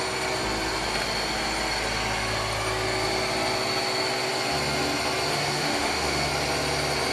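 Milling machine cutting hardened D6 tool steel with a solid carbide end mill under a coolant mist spray: a loud, steady machining noise. The low hum under it steps to a new pitch about half a second in and again about four and a half seconds in.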